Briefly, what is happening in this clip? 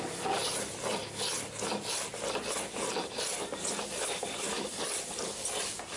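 Hand sanding on wood.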